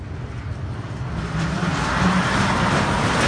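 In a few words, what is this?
roller coaster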